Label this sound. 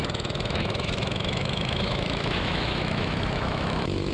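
minibike engine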